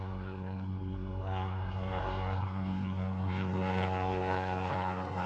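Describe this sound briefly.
Cessna Cardinal's piston engine and propeller at full takeoff power as the plane lifts off and passes the listener.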